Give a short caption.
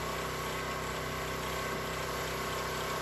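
Built-Rite hydraulic log splitter's gas engine running steadily, driving the hydraulic pump.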